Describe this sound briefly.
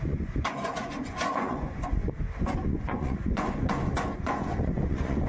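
Chisel blade cutting through the sheet metal of a large square tin can: a dozen or so sharp metallic knocks and scrapes at irregular intervals.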